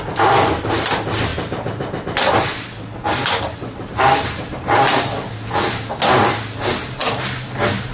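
Short hissing and scraping sounds, about one a second, as a perforated plastic corner bead is handled and pressed along the curved edge of a plasterboard ceiling.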